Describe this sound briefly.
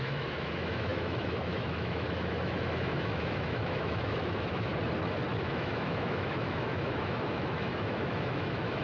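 Piston engines of a four-engined heavy bomber droning steadily, with a low hum that wavers slightly.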